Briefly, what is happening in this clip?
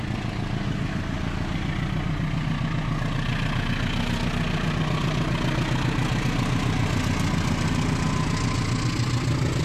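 Diesel-hauled KAI passenger train passing close by.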